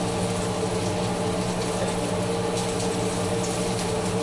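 Banana slices coated in pancake batter frying in a hot skillet: a steady sizzling hiss over a low steady hum, with a faint click about three seconds in.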